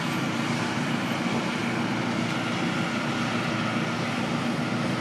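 Power washer running, a steady drone with an even hiss over it that does not change.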